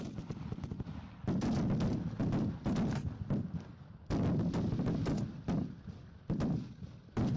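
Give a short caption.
Large-calibre sniper rifles firing along a firing line: about a dozen loud, irregularly spaced shots, each with a rolling echo. A brief high-pitched tone sounds just before the first shot.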